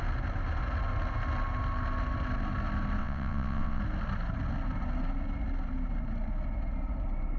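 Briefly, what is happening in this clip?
Caterham Roadsport sports car's engine at full throttle on track, the revs climbing and dropping again and again as the driver runs up and down the gears, heard from the open cockpit with heavy wind and road rumble.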